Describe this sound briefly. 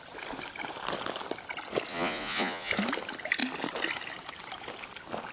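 Water from a fountain spout pouring and trickling into a concrete trough, a steady splashing hiss.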